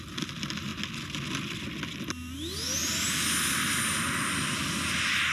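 Electric ducted fan of a Freewing Avanti RC jet (WeMoTec 80 mm, 11-blade fan) throttled up for takeoff. After a low rumble, about two seconds in its whine rises sharply over a second to a steady high whine over a loud rush of air.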